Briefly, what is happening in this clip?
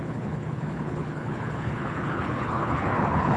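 A car driving past on the street.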